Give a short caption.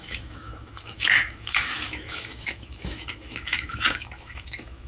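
Chewing and soft clicks of snow crab leg shells being picked apart by hand.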